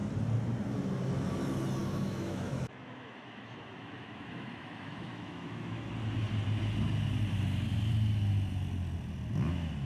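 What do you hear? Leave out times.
Police motorcycles riding past in city traffic on an emergency response, their engines rising and falling in pitch as they accelerate, with a siren.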